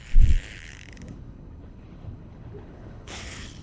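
Fishing reel clicking and whirring under load from a hooked fish, stopping about a second in, with a shorter burst near the end. A low thump about half a second in.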